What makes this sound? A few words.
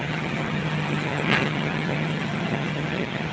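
engine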